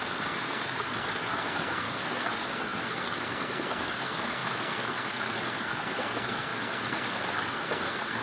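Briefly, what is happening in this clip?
Shallow river rushing steadily over rocks, an even, unbroken flowing-water sound.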